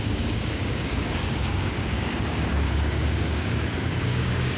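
Traffic on a rain-wet street: a steady hiss of car tyres on wet asphalt over a low, uneven rumble.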